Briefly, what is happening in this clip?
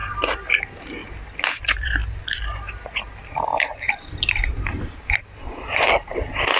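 Close-miked chewing and crunching of a mouthful of sesame seeds: many small, irregular crisp crackles and mouth clicks.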